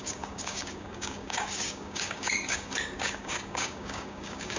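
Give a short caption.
Handling noise from a flexible US military water bag and its olive fabric cover: a scattered string of small sharp clicks and ticks over faint rustling as the plastic neck, corded cap and cover are worked in the hands.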